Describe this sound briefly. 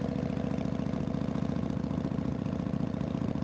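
Motorcycle engine running steadily as the bike rides along a winding road.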